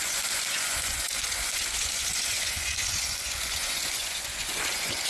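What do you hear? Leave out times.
Bundles of dry brushwood scraping and rustling as they are dragged over stony ground, with scattered footsteps on gravel. A gusting low rumble of wind on the microphone runs underneath.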